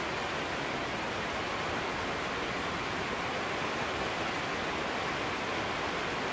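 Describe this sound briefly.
Wind blowing through trees.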